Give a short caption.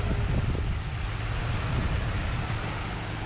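Wind buffeting the microphone over the steady low drone of a vehicle engine, with water sloshing and splashing around a pickup's wheels and trailer as it drives up out of the lake.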